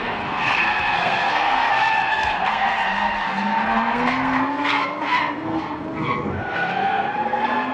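Drift car sliding sideways, its tyres squealing while the engine is held on high revs; the engine note climbs twice in the second half.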